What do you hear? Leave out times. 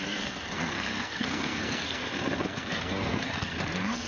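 Enduro dirt-bike engines revving up and down as the bikes climb over rough, rocky trail, the pitch rising and falling with each burst of throttle. Several bikes are heard in turn, and the sound changes abruptly a few times.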